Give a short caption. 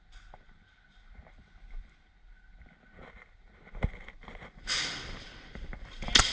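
Soft footsteps and gear rustle from a player moving through a room with a concrete floor.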